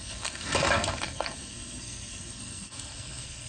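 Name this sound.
food frying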